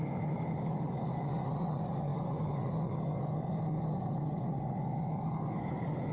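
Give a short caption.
High-velocity "Little Dragon" diesel burner firing into a small foundry furnace: a loud, steady rush of flame and air with a strong low hum, unchanging throughout.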